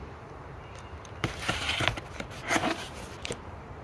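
A few short rustles and light clicks from a leather notebook case being handled and held up to the face, clustered about a second and a half to three and a half seconds in.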